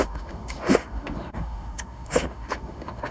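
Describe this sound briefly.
Close-miked eating sounds: chewing of soft, chewy wide glass noodles in a thick spicy sauce.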